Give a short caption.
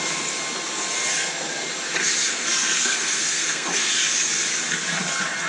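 Small handheld vacuum running steadily while it sucks up spilled cat litter: a rush of air with a thin steady whine, and a few brief clicks as grit goes up the nozzle.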